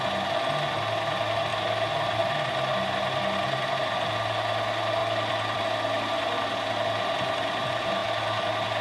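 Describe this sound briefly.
Benchtop mini lathe running steadily.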